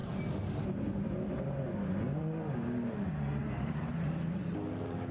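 GT race car engines running at idle, with throttle blips that rise and fall in pitch around the middle; the engine sound changes abruptly near the end.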